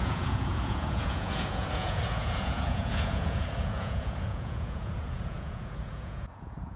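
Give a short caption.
Twin-engine widebody jet airliner taking off at full thrust.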